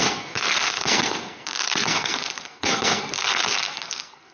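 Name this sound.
fireworks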